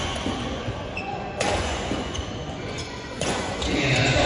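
Badminton rackets hitting a shuttlecock: two sharp hits about two seconds apart, with people talking in the background from a little past halfway.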